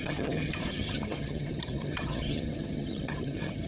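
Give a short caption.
Small metal clicks and taps from cooking eggs in a pan on a camping stove.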